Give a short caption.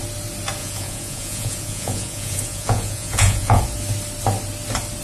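Wooden and metal spoons knocking and scraping against a nonstick frying pan while stirring a potato-and-onion filling.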